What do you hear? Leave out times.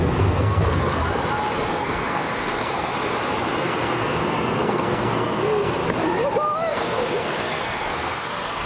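Steady rushing wind and water noise on a tilting tumble-tower ride as it swings its riders.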